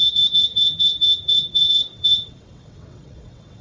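An Arduino game's buzzer giving about a dozen short, high, same-pitched beeps. They come quickly at first and then further and further apart, stopping a little over halfway through, as the spun hard-drive platter wheel slows to a stop and the score settles.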